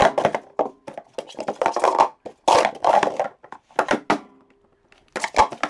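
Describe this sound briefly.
Lime-green plastic Speed Stacks sport-stacking cups clattering in rapid runs of clicks as they are stacked up and brought down.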